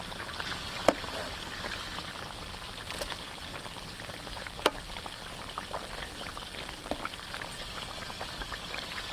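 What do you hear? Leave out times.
Chicken legs deep-frying in hot oil in a metal wok, a steady sizzling and bubbling, with scattered sharp clicks of a metal skimmer against the pan.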